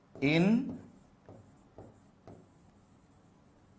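Pen writing on an interactive display board: faint taps and scratches of the pen tip on the screen, about two a second, as a word is handwritten.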